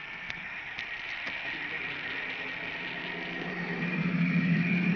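Märklin model train running on its track, picked up by a small on-board camera: a steady high hiss with a thin whine, a few sharp clicks in the first couple of seconds, and a lower hum that grows louder in the second half.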